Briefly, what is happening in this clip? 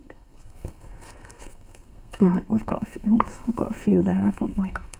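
Paper cut-outs rustling and clicking as they are picked through by hand in a metal tin and a box, in a series of small, irregular handling noises. A woman's voice murmurs briefly a few times.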